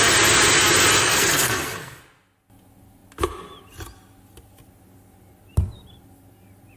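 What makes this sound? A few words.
blender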